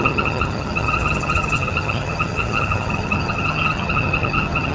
Sound effects > Animals
Birds and frogs
birds, forest, frogs, nature, toads